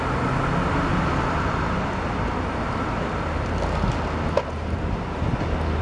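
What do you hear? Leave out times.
Long-reach demolition excavator's diesel engine running steadily with a low hum.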